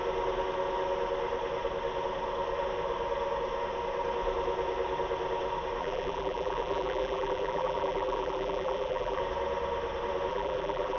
Umeå, Reklam AB Hemvagen, ventilation duct
Umeå Municipality, Sweden